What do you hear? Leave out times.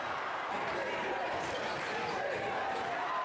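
A basketball dribbled on a hardwood gym floor, with short knocks of the bounces, over the steady din of a crowd talking and calling out in the gymnasium.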